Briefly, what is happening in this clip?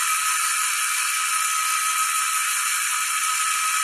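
Wood lathe spinning a western red cedar box lid while a gouge cuts it, a steady thin whir with no low end.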